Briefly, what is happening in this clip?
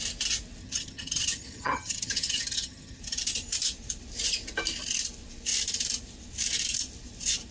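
Kitchen knife peeling a white radish: repeated short, crisp scraping strokes as the blade shaves strips of skin off the firm root.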